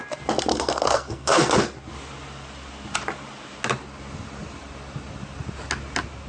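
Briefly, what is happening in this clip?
Plastic sport-stacking cups clattering rapidly as they are stacked up and down in fast sequences.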